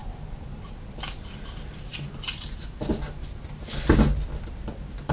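Folded paper card being handled and pressed flat by hand: a few soft, scattered rustles and taps, the strongest about four seconds in.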